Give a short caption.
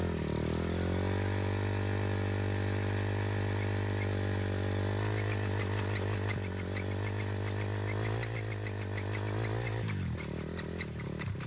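Small single-cylinder four-stroke engine of a 125 cc pit bike starting after a quieter stretch.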